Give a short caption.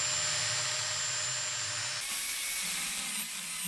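A power drill runs in several short bursts, driving screws into wooden braces on a slab.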